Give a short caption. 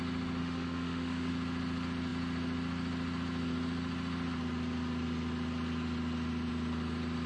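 John Deere 7200R tractor's diesel engine running steadily under load while pulling a seven-furrow Kverneland plough.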